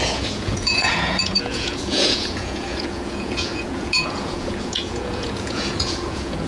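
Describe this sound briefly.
Metal forks and spoons clinking and scraping against ceramic bowls and a plate as noodles are lifted and eaten.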